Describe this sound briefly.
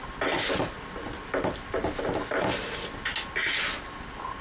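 A knife blade scraping, chopping and spreading wet paper clay (clay mixed with paper pulp) on a board, in a run of irregular strokes, some short, some drawn out. The clay is being worked to one even consistency.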